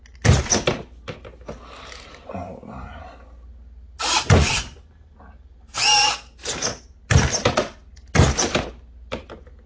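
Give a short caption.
Redcat SixtyFour RC lowrider hopping, its single servo powered straight from a 2S battery.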